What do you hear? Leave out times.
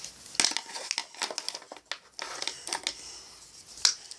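Felt-tip marker drawing on paper: quick scratchy strokes back and forth.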